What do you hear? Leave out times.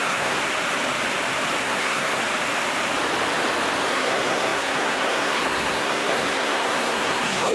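Waterfall water pouring and splashing over rock close by, a steady loud rush.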